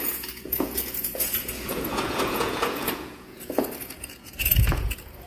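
Footsteps and small clicks, knocks and rattles of handling as someone passes through a sliding glass door onto a concrete patio, with a rough rustling stretch in the middle. About four and a half seconds in there is a short low rumble of wind on the microphone.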